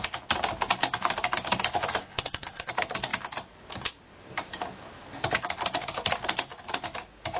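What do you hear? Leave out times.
Typing on a computer keyboard: a quick, steady stream of key clicks, broken by a few short pauses.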